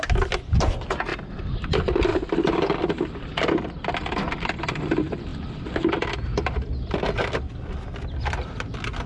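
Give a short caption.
Irregular clicks, knocks and clatter of scrap items being handled and sorted by hand.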